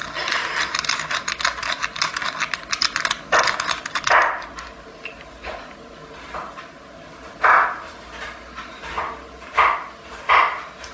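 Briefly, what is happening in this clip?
Small clear plastic piston block from a clockwork toy car being worked by hand: rapid, irregular plastic clicks and rattles.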